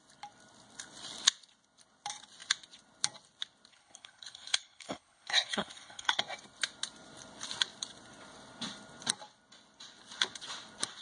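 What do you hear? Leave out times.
Pampered Chef salad chopper shredding a cooked chicken breast in a ceramic Rockcrok pot: irregular sharp clicks and knocks of the chopper against the pot, with short pauses between strokes.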